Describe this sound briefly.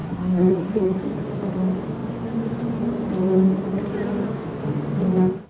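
Many honeybees buzzing around an open hive frame: a loud, dense hum of overlapping wingbeats that swells and fades as individual bees pass close.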